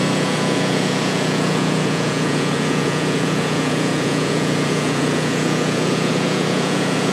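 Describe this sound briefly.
Frontier OS35 portable band sawmill running, its warmed-up gasoline engine steady and smooth.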